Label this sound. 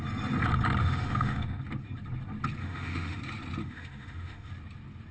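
sailboat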